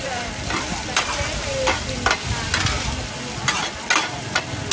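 Two metal spatulas clacking and scraping against a large flat wok, about eight sharp strikes, over the steady sizzle of a mussel-and-egg pancake (hoi tod) frying in shallow oil.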